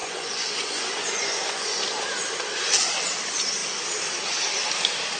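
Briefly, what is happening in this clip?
Outdoor ambience: a steady background hiss.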